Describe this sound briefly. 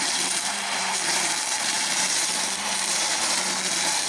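EGO Power+ cordless brush cutter running steadily, its electric motor whining with a slightly pulsing pitch while the spinning head hisses through tall grass.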